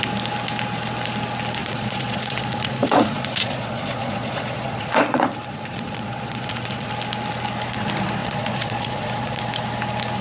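Chinicuiles (maguey red worms) frying in a hot pan: a soft, steady sizzle studded with many small crackles and pops. A few louder clicks come about three and five seconds in.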